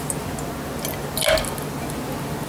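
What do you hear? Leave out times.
A few small clicks and taps of kitchenware handling.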